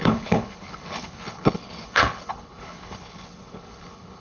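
Three sharp taps on a hard surface, two in quick succession near the start and a louder single one about two seconds in, from album pieces and photocards being handled and set down.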